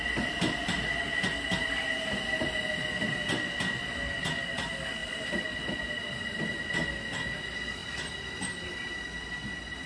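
Metro-North M7A electric multiple-unit train rolling past slowly, its wheels clicking irregularly over rail joints. A steady high-pitched squeal sounds throughout, with a lower motor whine that falls gradually in pitch as the train slows.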